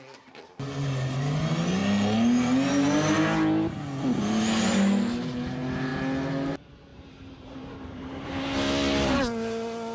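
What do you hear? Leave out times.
Rally cars at full throttle on a tarmac stage.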